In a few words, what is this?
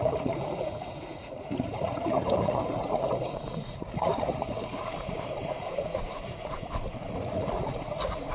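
scuba bubbles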